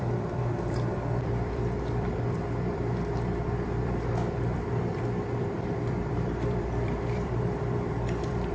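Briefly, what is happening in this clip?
A person eating by hand: wet chewing and squishing of food, with scattered light clicks and taps, over a steady low hum.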